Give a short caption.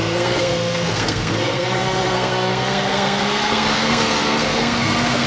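A Peugeot rally car's 2.5-litre Ford Cosworth V6 running hard under load, heard from inside the cabin. The engine note holds high and is broken by gear changes several times.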